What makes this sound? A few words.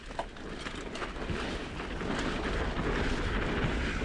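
wind noise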